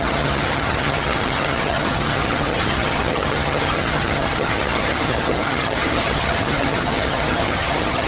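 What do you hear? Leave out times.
Heavy rain falling steadily.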